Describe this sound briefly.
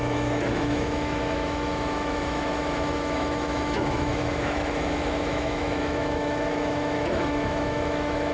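Swisher Mark V vertical-spindle sweeping-head surface grinder running its automatic sweep cycle.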